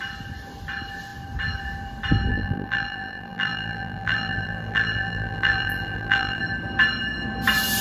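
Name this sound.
crossing bell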